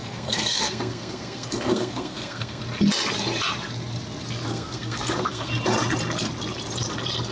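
Chicken gravy sizzling steadily in an aluminium kadai over a gas flame, with a steel spoon stirring through it and scraping the pan a few times.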